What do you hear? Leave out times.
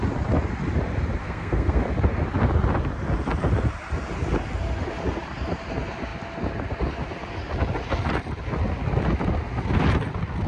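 Wind buffeting the microphone on the open top deck of a moving double-decker tour bus, over the bus's engine and road noise.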